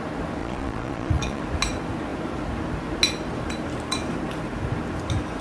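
Metal spoon clinking against a glass plate as food is scooped up: a string of sharp, ringing clinks, the loudest a little past three seconds in.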